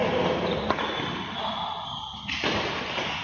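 Badminton racket strikes on a shuttlecock during a rally: a few sharp hits, one about half a second in and another about two and a half seconds in, with footsteps on the court. The hits ring out in a large metal-clad hall.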